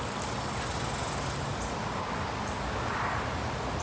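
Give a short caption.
Steady outdoor background noise with faint insect chirping.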